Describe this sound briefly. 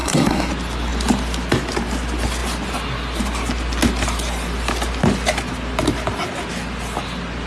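Hands handling a cardboard shipping box and a boxed mouse package: scattered taps, knocks and short rustles of cardboard and packaging over a faint steady low hum.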